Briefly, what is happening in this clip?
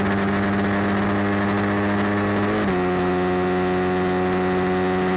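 Onboard engine sound of a Suzuki GSX-R 250 sport bike at speed on a race track.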